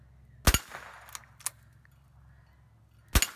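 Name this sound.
rifle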